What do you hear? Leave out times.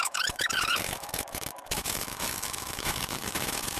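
An old transmission pan gasket being scraped off the metal mating surface.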